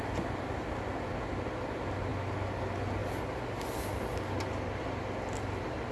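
Steady low rumble and hiss of distant city traffic, with a few faint ticks.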